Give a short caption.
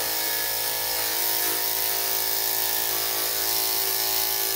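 Electric dog grooming clippers running steadily with an even motor hum while shaving the dog's coat.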